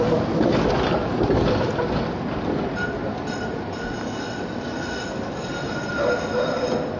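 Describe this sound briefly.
Tatra T2 tram passing close.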